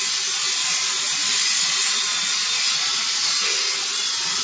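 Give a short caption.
Steady hissing noise of workshop machinery, with a few faint knocks now and then.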